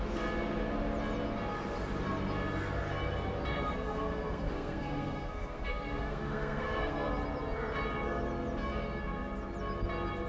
funeral inside of the church and sound of the winter landscape around.